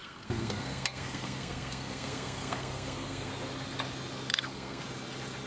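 Steady hum of a hovering quadcopter drone's motors and propellers, starting abruptly about half a second in: a low drone with overtones over a noisy rush. A few sharp clicks sound on top of it, twice close together near the end.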